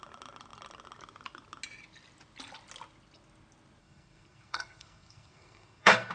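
Tomato juice poured from a bottle into a metal jigger, the stream's pitch rising as the measure fills. Then a few light metal clinks as the jigger is handled and tipped into the steel mixing tin.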